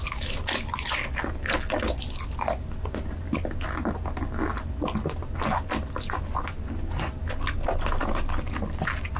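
Close-miked wet chewing of king crab leg meat, with a dense irregular run of small wet clicks and crackles from the mouth.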